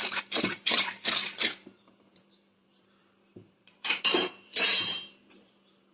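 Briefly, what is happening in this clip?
Perforated steel ladle scraping and clinking against a metal kadai while stirring sugar into water to dissolve it: a run of quick strokes.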